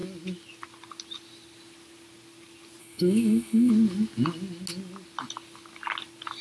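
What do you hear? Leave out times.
A man humming a few short, level notes with his mouth closed.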